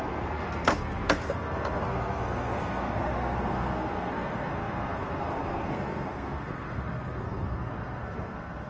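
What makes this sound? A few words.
car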